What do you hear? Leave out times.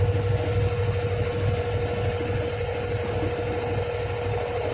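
Brastemp 6th Sense top-loading washing machine on its spin, the basket turning fast.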